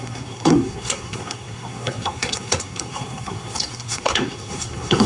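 Scattered small metal clicks and taps, a few sharper than the rest, as a timing belt tensioner is swivelled by hand in a cramped engine bay to drop its tang into the notch in the engine block.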